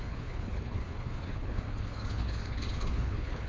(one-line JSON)
{"title": "中山區行仁里, Taipei City - In the Street", "date": "2014-01-20 14:51:00", "description": "walking In the Street, Traffic Sound, Being compiled and ready to break the market, Binaural recordings, Zoom H4n+ Soundman OKM II", "latitude": "25.07", "longitude": "121.54", "timezone": "Asia/Taipei"}